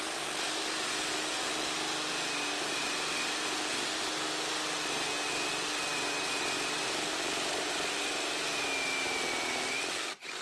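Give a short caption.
Ryobi One+ brushless hammer drill hammer-drilling into a concrete block with a masonry bit, the motor running steadily under load.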